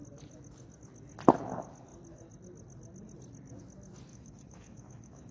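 A single sharp crack about a second in, a hard cricket ball striking something in the practice nets. Behind it runs a steady, rapid, high-pitched chirping.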